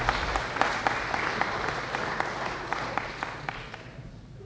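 Audience applauding, a dense patter of many hands clapping that dies away about four seconds in.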